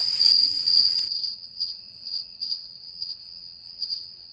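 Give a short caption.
Crickets chirping.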